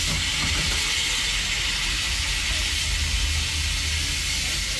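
Steam hissing steadily as it vents low beside the track from the Disneyland Railroad's 4-4-0 steam locomotive E.P. Ripley, over a low rumble.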